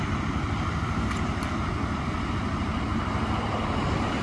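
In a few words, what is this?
vehicle engine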